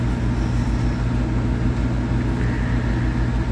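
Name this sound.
mechanical hum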